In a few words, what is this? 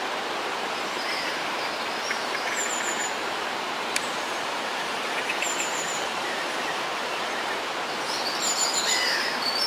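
bird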